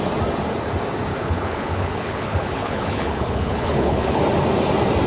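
Ocean surf: a steady, unbroken wash of waves.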